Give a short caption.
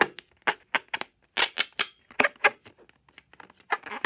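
A filled rubber balloon being squeezed and rubbed by fingers, its skin squeaking and crackling in quick runs of sharp clicks.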